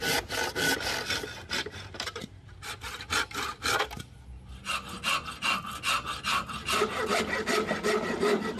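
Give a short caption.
Hand tools working rosewood: rapid back-and-forth strokes of a handsaw cutting a rosewood board.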